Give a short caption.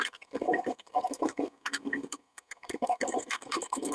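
Irregular plastic clicks, knocks and rubbing as a vacuum cleaner's plastic housing is handled and taken apart.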